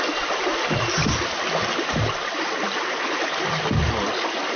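River water running, a steady gentle rush, broken by a few low thumps about one, two and four seconds in, the last the loudest.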